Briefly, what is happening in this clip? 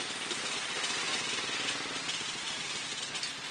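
Small motorbike engine running close by, a fast, even rattle.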